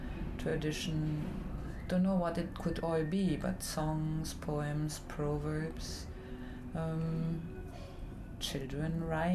Harare South, Harare, Zimbabwe - Batsirai Chigama - inspiration could be a word...
We are with the poet Batsirai Chigama in the Book Café Harare where she works as a gender officer and project coordinator for the FLAME project. It’s late afternoon, and you’ll hear the muffled sounds of the rush-hour city, and people’s voices roaming through Book Café...What has been Batsi’s way into writing and performing, and how does she see her role as a women and poet in her country? Is the city an inspiration in her work…? In this part of our conversation, Batsi takes us to the very beginnings of her career as a performance poet….
The complete interview with Batsi is archived here:
29 August 2012, 17:07